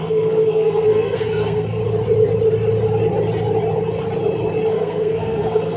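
Metro train running steadily along the track, heard from inside the front cab: a steady motor whine over a low rumble.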